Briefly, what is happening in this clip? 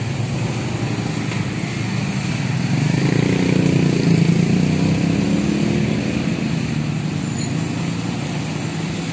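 Road traffic at a level crossing: motorcycles and cars running past over the rails.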